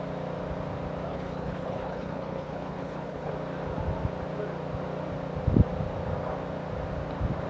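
A steady low mechanical hum made of several held tones, with a short low thump about five and a half seconds in.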